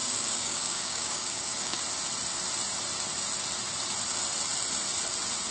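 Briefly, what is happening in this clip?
Marinated ribeye steak sizzling steadily on the hot grill plate of a KitchenHQ indoor electric grill.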